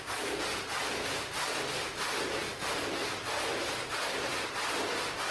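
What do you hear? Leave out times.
A stiff brush scrubbing a rug in quick, even back-and-forth strokes.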